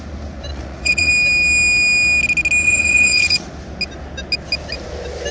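Pinpointer probe's buzzer sounding one fixed high tone: a short beep, then a steady tone held for about two and a half seconds from about a second in. A pinpointer's tone turning continuous is the sign that the probe is right on the metal target in the dug soil.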